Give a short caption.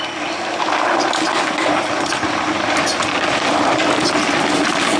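Mountain bikes climbing a dirt trail: knobby tyres crunching over dirt and loose stones, with scattered sharp clicks and rattles.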